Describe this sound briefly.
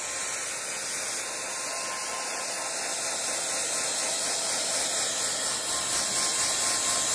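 Hair dryer blowing steadily, a rushing hiss that grows gradually louder.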